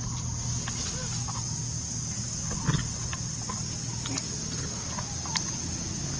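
A steady high-pitched insect drone over a low steady hum, with scattered faint short squeaks and rustles and a short louder thump about two and a half seconds in.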